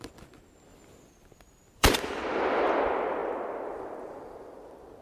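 A single shotgun shot about one and a half seconds in, its report rolling away through the forest and fading over about three seconds: the shot that brings down a hazel grouse. Before it, a faint thin high whistle.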